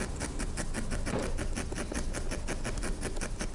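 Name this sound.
felting needle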